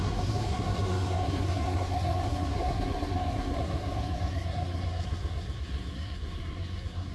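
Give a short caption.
CSX diesel freight train approaching and passing.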